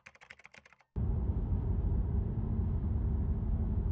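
A quick run of keyboard-typing clicks, about ten in a second and a half, stops abruptly. About a second in, loud, steady road noise of a car driving on a highway cuts in, low and rumbling, with a faint steady hum.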